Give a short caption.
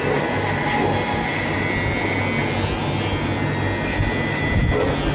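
Electric hair clipper running steadily with a motor hum as it cuts the lower hair down to zero for a skin fade.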